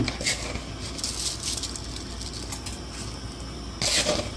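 A pot of seasoned water near the boil, bubbling and hissing faintly with scattered crackles. About four seconds in, washed jasmine rice drops into the hot liquid with a short wet splash.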